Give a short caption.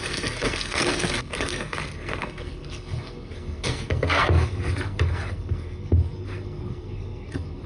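Plastic bubble mailer crinkling and crackling as it is handled and opened.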